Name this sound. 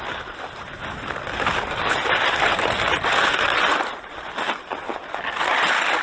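skis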